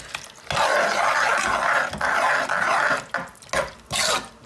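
A long metal spoon stirring soft, wet cooked-down onions in an aluminium pot, scraping the pot. A steady churning at first, then separate quick strokes in the second half.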